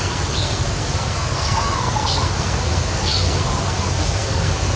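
A steady low rumble and hiss, with four faint, short bird chirps spread over the first three and a half seconds.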